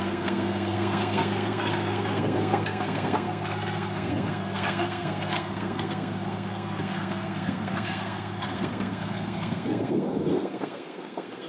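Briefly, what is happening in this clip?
John Deere 8300 tractor's six-cylinder diesel running steadily under load as it pulls a Case IH 5400 grain drill past.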